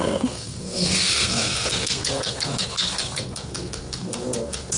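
Pomeranian puppy licking and mouthing a hand, a quick run of small clicks about five or six a second that starts about two seconds in.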